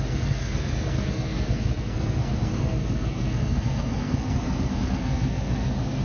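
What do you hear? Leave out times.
Car engine running steadily while driving, a continuous low rumble heard from inside the cabin of a hot rod.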